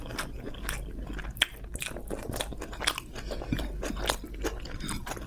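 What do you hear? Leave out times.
Close-miked chewing of a mouthful of vegetable dum biryani eaten by hand: a steady run of small wet mouth clicks and crunches.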